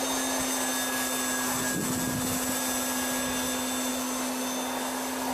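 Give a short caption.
RC model airplane's motor and propeller flying overhead: a steady hum with a faint high whine, swelling slightly and easing off.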